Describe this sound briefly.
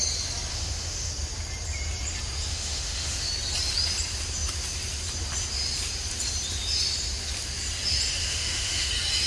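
Outdoor ambience.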